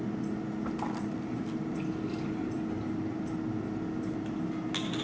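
Boiled baby potatoes squashed flat one after another with a glass tumbler on a parchment-lined baking tray, soft squishes and light taps of glass on the tray, over a steady low hum. A short hissing rasp comes near the end.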